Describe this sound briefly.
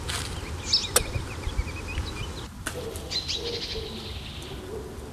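Forest birdsong: small birds chirping on and off, with a few sharp clicks or snaps.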